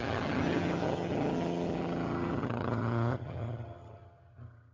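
Small rally car's engine running hard at high revs as it passes on the stage, holding a nearly steady pitch. The level drops suddenly about three and a half seconds in, then the engine sound fades out.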